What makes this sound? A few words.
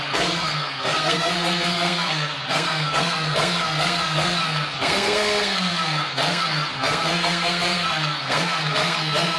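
motorcycle engine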